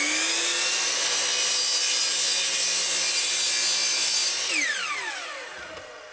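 Miter saw motor spinning up and cutting through plywood at a 45-degree angle for about four and a half seconds. The trigger is then released and the blade winds down with a falling whine over about three seconds.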